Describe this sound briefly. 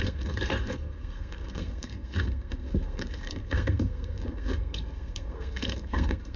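Hands squeezing and pressing slime, giving a dense run of sticky clicks and pops.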